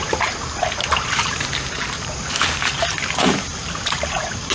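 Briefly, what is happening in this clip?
Irregular wet clicks and smacks of someone chewing and pulling apart grilled chicken by hand, over a stream trickling steadily.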